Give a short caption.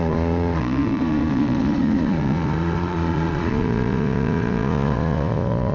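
Ducati 1199 Panigale S's 1198 cc Superquadro V-twin at racing speed, heard onboard: revs climb with quick upshifts and hold high.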